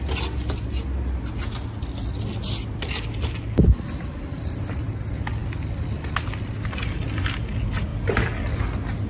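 Trials bicycle being ridden: light rattles and clicks from the bike, one heavy thump about three and a half seconds in as it lands, and runs of rapid light ticking after that.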